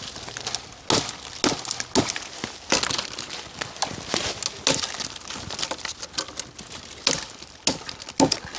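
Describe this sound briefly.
Wood being chopped or split by hand with a small tool.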